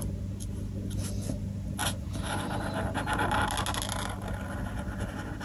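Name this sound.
marker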